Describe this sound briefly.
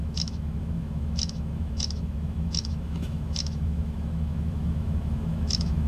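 Samsung Galaxy Z Fold 2 camera shutter sound, playing as photos are taken in quick succession.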